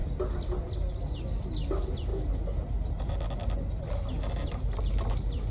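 Bird calls: a few low clucking calls in the first two seconds, like domestic fowl, and short high falling chirps repeating throughout, over a steady low outdoor rumble.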